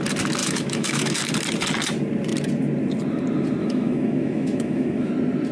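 Close crackling and rustling as the cardboard advent calendar is handled and a chocolate is taken out of its tray, lasting about two seconds. After that only a steady low hum is left.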